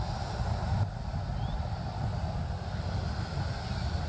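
Steady noise of jet aircraft engines, with wind buffeting the microphone.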